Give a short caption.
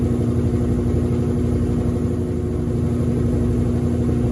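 Top-loading washing machine on its spin cycle, the tub spinning at speed: a steady motor hum with a low, evenly pulsing throb beneath it.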